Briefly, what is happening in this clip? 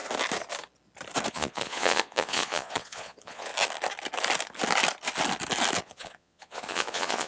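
Latex modelling balloons rubbing and scraping against each other as a balloon tail is twisted around the neck of a twisted-balloon figure and pulled through a loop.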